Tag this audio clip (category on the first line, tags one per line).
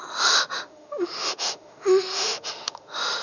Sound effects > Human sounds and actions
female
female-voice
italian
masturbation
vocal